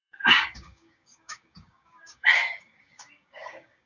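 Pet cat meowing, two short calls about two seconds apart, with a few fainter sounds between them.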